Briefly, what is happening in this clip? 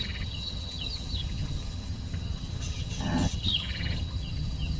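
Outdoor bush ambience: many short, falling bird chirps over a steady high-pitched insect drone, with a low rumble underneath.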